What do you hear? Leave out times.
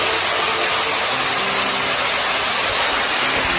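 Steady rushing of falling water, an even wash with no let-up.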